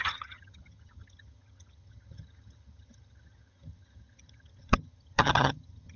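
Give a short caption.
An underwater camera going under the sea surface.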